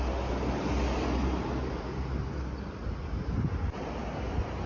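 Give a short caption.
Street traffic.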